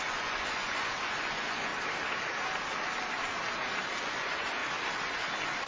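Large theatre audience applauding, a steady dense wash of clapping.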